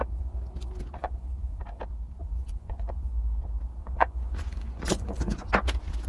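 Screwdrivers and other hand tools handled and slotted into a wooden wall rack: a series of light clicks and knocks of handles and steel shafts against wood, busiest in the second half. A steady low hum runs underneath.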